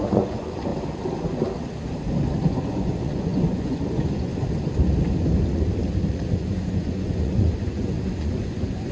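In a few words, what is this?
thunder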